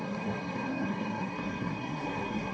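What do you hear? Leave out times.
A JR East 701 series electric train running.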